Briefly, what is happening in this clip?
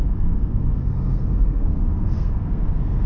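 Car cabin noise while driving: a steady low road and engine rumble, the engine note shifting as the car slows.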